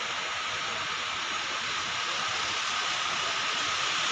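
Steady hiss of rain falling on wet pavement, with a light truck's engine running close by, a little louder near the end.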